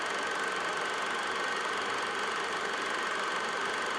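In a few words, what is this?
machine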